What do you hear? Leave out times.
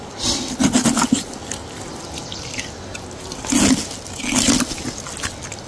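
Skinning a black bear by hand: a series of short crunching and ripping sounds at irregular intervals as the knife and hands separate the hide from the carcass.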